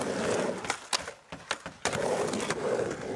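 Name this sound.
skateboard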